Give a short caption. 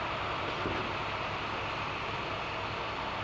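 Engines of parked emergency vehicles, a fire engine and an ambulance, idling with a steady low rumble.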